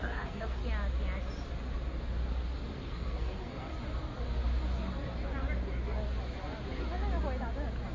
Jinan Rd., Taipei City - protest
Walking through the site in protest, People and students occupied the Legislative Yuan
Binaural recordings
Taipei City, Taiwan, 21 March 2014, ~20:00